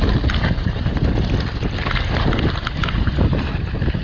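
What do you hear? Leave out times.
Mountain bike rolling down a rough, rocky trail: tyres and frame clattering with many quick knocks and rattles over stones, under heavy wind buffeting on the microphone.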